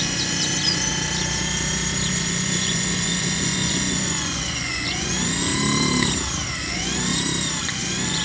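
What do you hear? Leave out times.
BullX Deluxe lure machine's motor running, hauling the continuous loop of lure line around its spool: a whine that dips and rises in pitch as the speed changes.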